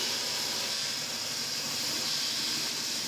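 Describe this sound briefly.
Shop Fox W1729 bandsaw cutting through a wooden plank, a loud steady hiss of the blade in the wood.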